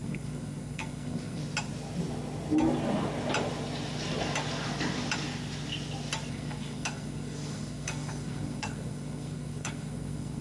Sound effects > Objects / House appliances
Grandmother clock - family heirloom. Ticking, then full Westminster chimes, then strikes 12. Original field recording with no adjustments. Top casing was off the clock so you can also hear some of the gears and fly-wheel clicking.